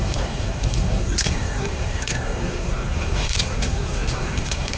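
Screwdriver working the terminal screws of switches on a wired switchboard: small irregular clicks and scrapes of metal on screw and plastic, with a sharper click about one and a half seconds in and another about three and a half seconds in.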